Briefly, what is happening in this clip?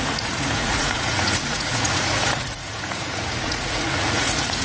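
Battered green cashew pakoda deep-frying in a pan of hot oil: a steady, dense sizzling with fine crackles, as more pieces are dropped in.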